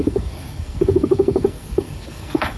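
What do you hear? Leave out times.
Guinea pig purring while being stroked.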